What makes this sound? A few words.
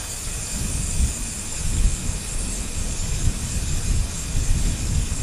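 bow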